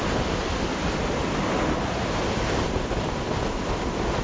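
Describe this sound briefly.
Loud wind rushing over the microphone of a rider holding a Huck Stinger 3000 electric motorbike at full throttle near its top speed, with a thin steady whine from the electric drive underneath.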